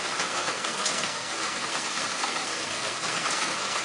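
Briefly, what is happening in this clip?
Heavy rain falling steadily: a dense, even hiss with many small drops ticking on surfaces close by.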